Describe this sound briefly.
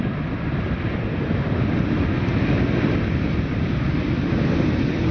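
Airbus A320 jet engines at low thrust as the airliner rolls and taxis.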